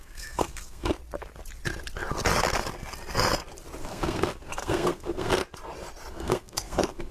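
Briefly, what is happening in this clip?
Packed shaved ice crunching in a dense, irregular run of crisp crackles and crunches.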